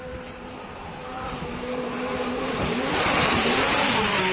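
Rally car approaching at speed on a gravel stage and passing close, its engine growing louder, then the engine note falling as it goes by, with tyres and gravel hissing loudly.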